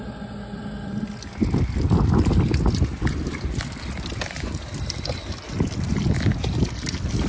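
A steady low hum, then about a second and a half in a louder run of crunching, rustling and clicking: footsteps and handling noise as the camera is carried over ground littered with bark and wood chips.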